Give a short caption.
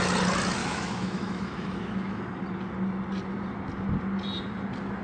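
Mixed highway traffic passing close.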